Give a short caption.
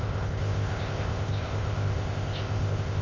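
Engine running steadily at constant speed: a low, unchanging hum over an even hiss, with a few faint clicks over it.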